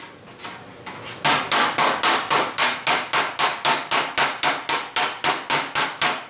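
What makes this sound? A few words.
hammer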